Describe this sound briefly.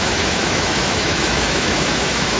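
Waterfall falling into a rock pool: a steady, even rush of water.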